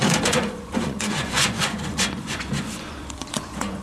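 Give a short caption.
Thin metal stovepipe sections of a portable camping stove being pushed together and seated on the chimney.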